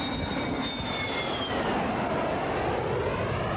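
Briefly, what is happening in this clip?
Low flyby of a MiG-25 fighter, its twin Tumansky R-15 turbojets giving a continuous jet roar that sweeps as the aircraft passes.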